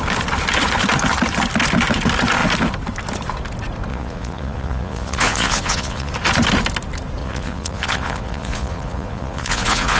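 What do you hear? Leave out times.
Wire crab pot being shaken and knocked to dump blue crabs out, in three bouts of rattling and clattering as the crabs tumble against the wire and each other.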